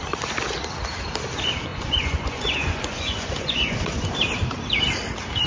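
Footsteps of a person walking across dry grass and onto pavement, while a bird chirps a quick run of short, high notes through the middle. A single sharp click about three and a half seconds in.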